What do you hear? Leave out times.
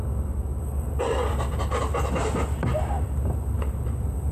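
Bernese mountain dog panting steadily and softly.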